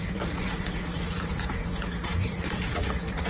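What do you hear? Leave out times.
Paper banknotes being counted by hand.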